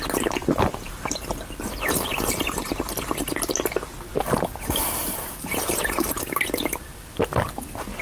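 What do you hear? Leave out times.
Close-miked drinking from a glass vessel.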